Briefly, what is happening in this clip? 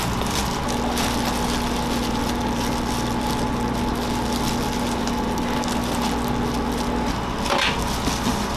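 Food being made in a shop kitchen.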